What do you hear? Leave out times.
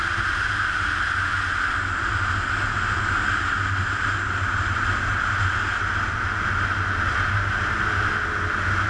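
Honda CBR1000RR sportbike's inline-four engine running at road speed under a steady rush of wind and road noise. The engine note climbs slowly several times and drops back in between.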